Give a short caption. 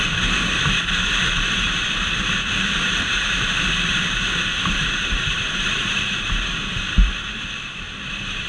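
Motorcycle riding at speed: steady engine and road noise mixed with wind rushing over the microphone, and a few thumps from bumps or buffeting.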